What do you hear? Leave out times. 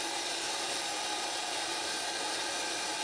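Compressed-air-operated wet and dry vacuum cleaner running: a steady, loud rushing hiss of air through the hose.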